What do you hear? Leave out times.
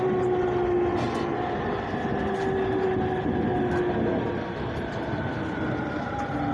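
Electric commuter train slowing into a station, heard from inside the car: a steady rumble of wheels on the rails that eases off, under a motor whine that falls steadily in pitch as the train brakes.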